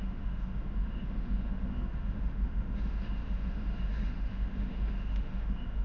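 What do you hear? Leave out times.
Steady low rumble of idling vehicle engines heard from inside a car.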